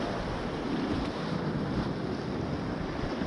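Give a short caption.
Whitewater kayak running a river rapid.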